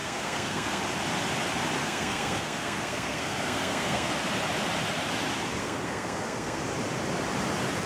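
Large waterfall rushing steadily as it pours into its plunge pool, cutting off abruptly near the end.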